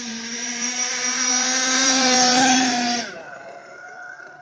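HPI Savage 4.6 RC monster truck's small two-stroke nitro engine running at steady high revs, growing louder, then dropping sharply in pitch and level about three seconds in, leaving a faint fading whine.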